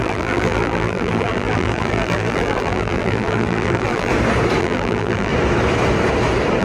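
New York City subway train running along the platform track, a loud steady rumble of steel wheels on rail with a few faint clicks.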